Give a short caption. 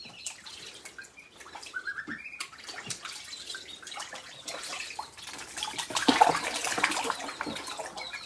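Young ducks splashing and paddling in a sink full of water, with soft high peeping.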